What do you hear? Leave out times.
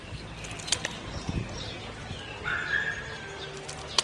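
Kitchen scissors snipping through mantis shrimp shells.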